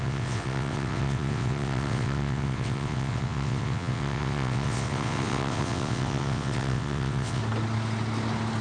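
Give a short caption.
Heavy diesel machinery running steadily: a road paver laying base course with a dump truck feeding its hopper, giving a low, even engine hum.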